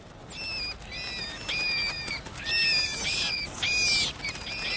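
Several rats squeaking: a quick run of short, high squeaks that overlap one another, starting about half a second in, with a brief hissy burst around the middle.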